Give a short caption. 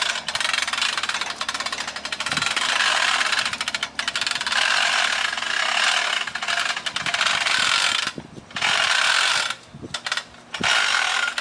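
Scraping and rubbing of metal parts as the uprights of a portable boat lift are fitted and adjusted. It comes in long rasping stretches broken by several short pauses.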